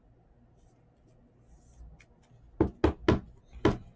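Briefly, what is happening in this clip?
Trading cards and clear plastic card holders being handled on a table: light scattered clicks.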